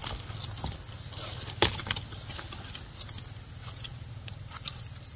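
Steady high-pitched insect drone, with a few faint clicks and rustles and a couple of short high chirps, about half a second in and near the end.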